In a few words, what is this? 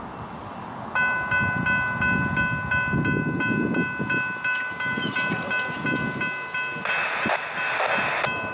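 crossing bell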